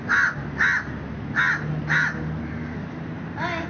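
A crow cawing: four loud, harsh caws in two pairs over the first two seconds or so, then a fifth, different call near the end.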